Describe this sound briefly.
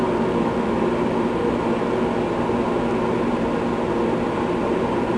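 Microwave oven running with a steady, even hum while it heats a 60-watt light bulb.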